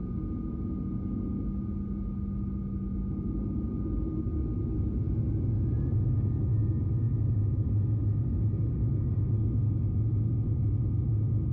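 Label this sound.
jet engine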